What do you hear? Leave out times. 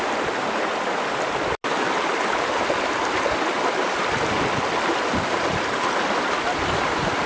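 Shallow river water flowing with a steady rush.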